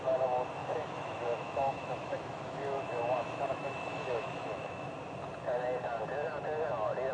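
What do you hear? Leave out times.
Turbofan engines of a Fuji Dream Airlines Embraer regional jet whining steadily at taxi power.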